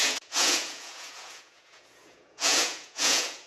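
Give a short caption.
Freshly roasted coffee beans swishing and rattling across a round aluminium tray as it is shaken back and forth to cool them and loosen the chaff: two runs of four quick sweeps with a short pause between.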